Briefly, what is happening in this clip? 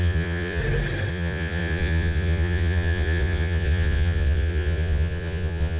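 DB class 605 ICE-TD diesel-electric multiple unit pulling away from the platform: its underfloor diesel engines run under load with a steady whine.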